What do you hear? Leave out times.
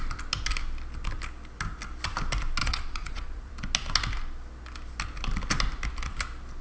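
Typing on a computer keyboard: runs of quick keystrokes with short pauses between them.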